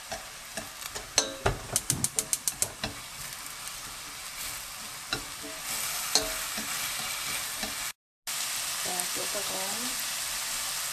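Bellflower root sizzling in a stainless frying pan as it is stir-fried with wooden chopsticks. The chopsticks click against the pan in a quick run of taps about one and a half seconds in, and the sizzle grows louder about halfway through.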